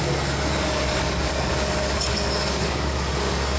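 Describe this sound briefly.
Caterpillar hydraulic excavator's diesel engine running steadily while it digs and loads dirt into a dump truck.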